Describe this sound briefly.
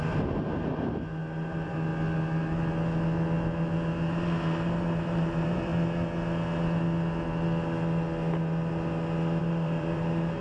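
Snowmobile engine running steadily at cruising speed, an even drone with a strong low tone.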